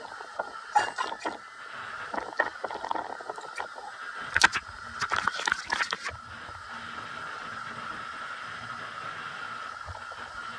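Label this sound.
running water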